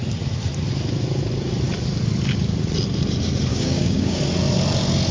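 A motor vehicle's engine running, a low steady rumble, with a slight rise in pitch near the end.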